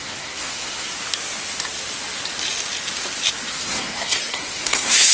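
A pit bull mouthing and carrying a bone, with a few light clicks from its metal chain on the tiled floor and a short rustling burst about four and a half seconds in.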